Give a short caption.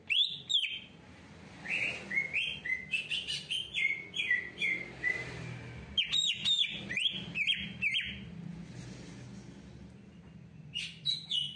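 Cucak ijo (green leafbird) singing in bouts of rapid, varied whistled notes that jump up and down in pitch, mixed with sharp clicks.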